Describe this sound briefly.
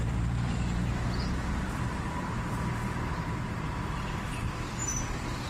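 Motor vehicle engines running steadily at low revs, with a constant low hum and light road-traffic noise.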